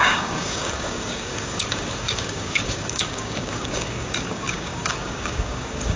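People eating fried shrimp by hand: crisp clicks and crackles of the shells being peeled and bitten, with chewing, about eight sharp clicks spread irregularly over the few seconds.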